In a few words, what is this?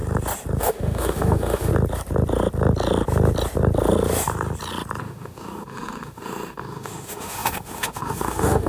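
cat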